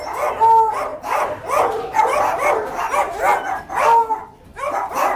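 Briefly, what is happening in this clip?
Shelter dogs barking and yipping without let-up, several calls overlapping.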